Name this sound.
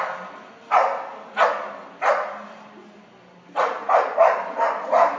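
dog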